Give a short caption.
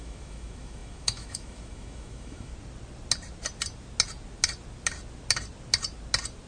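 Irregular small clicks and taps from the Philco shadow meter and its horseshoe magnet being handled and the magnet fitted back onto the meter.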